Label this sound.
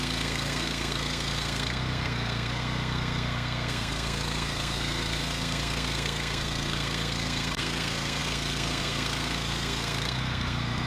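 pressure washer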